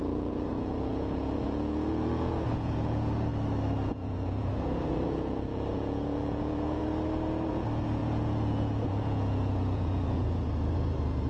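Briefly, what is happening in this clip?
Cagiva Raptor's V-twin engine heard from the rider's seat, pulling hard up through the revs again and again and falling off between pulls as the rider shifts gear or rolls off the throttle, with short breaks in the sound at the gear changes.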